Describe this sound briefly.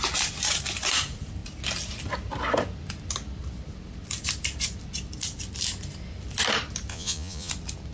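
Foil wrapper of a Pokémon booster pack being torn open and crinkled by hand, in many short, irregular crackling rustles.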